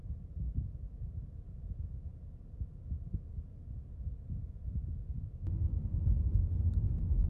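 Low, uneven rumble from a stationary vantage point. About five and a half seconds in, it switches abruptly to louder, steadier car driving noise: engine and tyre rumble heard from inside a moving car, with a few faint clicks.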